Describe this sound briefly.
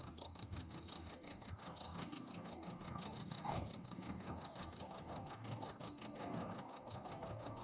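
A cricket chirping in a high, shrill trill of rapid even pulses.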